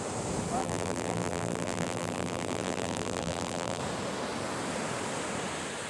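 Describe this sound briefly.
Ocean surf.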